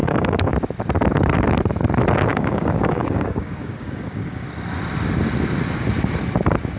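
Wind buffeting a phone's microphone, a rumbling, crackling noise that eases a little about three and a half seconds in.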